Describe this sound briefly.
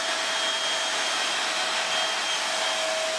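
Prototype Black Diamond JetForce avalanche airbag's electric fan running, a steady rush of air with a high whine as it holds the balloon inflated.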